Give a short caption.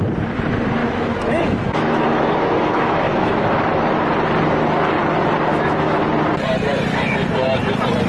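Road traffic and street noise, steady and fairly loud throughout, with indistinct voices mixed in. Its character shifts abruptly a few times.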